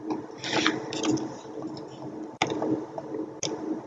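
Computer mouse clicking: a short scuffle of clicks and handling about a second in, then two sharp single clicks about a second apart, over a faint low hum.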